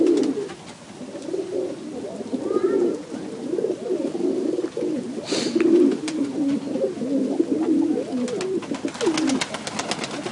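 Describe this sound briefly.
A flock of Macedonian dönek pigeons cooing continuously, many birds overlapping, with a few brief sharp noises here and there.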